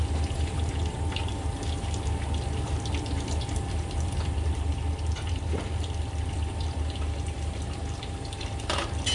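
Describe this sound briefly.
Large pot of beef offal and brisket simmering in broth, the liquid bubbling and sloshing over a steady low hum.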